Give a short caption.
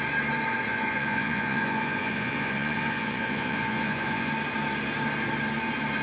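A lathe skims the inside of a spinning cast-iron truck brake drum with a boring bar. The tool on the braking surface gives a loud, steady squeal of several high tones over the lathe's running noise.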